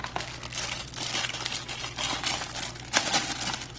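Plastic salad-kit packets crinkling and shredded salad rustling as a hand digs through the bowl and pulls the packets out, a steady crackly rustle with one sharper crackle a little over three seconds in.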